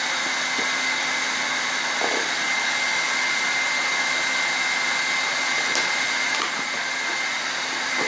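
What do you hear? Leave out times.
Electric heat gun blowing steadily, a whooshing air flow with a thin steady whine, as it heats carbon-fibre-look vinyl wrap to soften it for stretching over a curved cycle wing. Three dull thumps come at intervals.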